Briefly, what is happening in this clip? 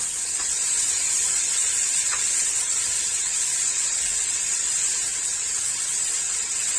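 Grated red beetroot sizzling in a little olive oil in a frying pan, a steady hiss, with a few faint clicks of a wooden spoon stirring it.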